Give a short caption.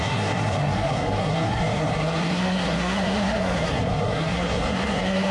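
USAC Silver Crown race car's V8 engine heard from on board under hard acceleration.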